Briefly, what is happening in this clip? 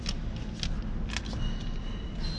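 Paper bottle-return receipt slips crinkling and rustling as they are handled and shuffled, with many sharp irregular crackles.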